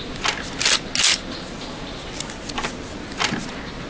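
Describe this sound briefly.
Papers and notebooks being handled and gathered up from a table: a run of short rustles and taps.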